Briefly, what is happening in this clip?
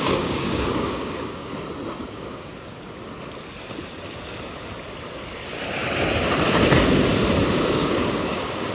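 Small waves breaking and washing up a sand beach, swelling and fading in several surges with the biggest late on. Wind is on the microphone.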